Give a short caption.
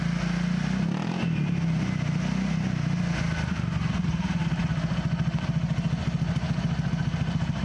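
Honda PCX 150 scooter's single-cylinder engine running through a TZM Project STD SS Pro stainless aftermarket exhaust with the dB killer removed, idling with a few light throttle blips.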